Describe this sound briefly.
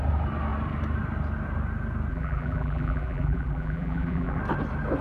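Helicopter circling low overhead.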